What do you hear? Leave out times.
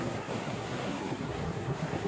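Swollen river floodwater rushing and churning through the gates of a barrage, a steady noise of fast-moving water mixed with wind buffeting the microphone.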